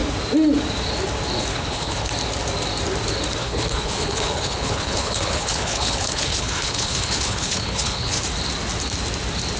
Soundscapes > Nature
Great horn owls 08/04/2023
Great horn owl
ambiance, birds, country, field-recording, great-horn-owl, nature, south-spain